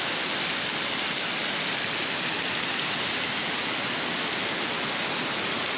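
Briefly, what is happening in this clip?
Heavy tropical downpour, rain pouring down steadily as an even, dense hiss with no letup.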